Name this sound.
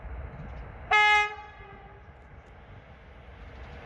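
freight train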